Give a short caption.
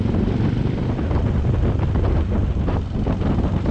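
Onboard sound of a Suzuki Thunder motorcycle's engine running as it rides through town traffic, its pitch rising and falling with the throttle.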